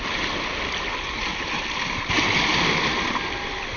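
Seawater sloshing and washing over shoreline rocks, with a louder surge of splashing a little over two seconds in.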